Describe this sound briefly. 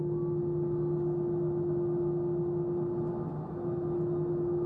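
Inside the cabin of an Airbus A321-211, the CFM56 turbofan engines run steadily: a constant drone with one strong unchanging tone. There are a few brief dips in loudness and faint cabin rattles late on.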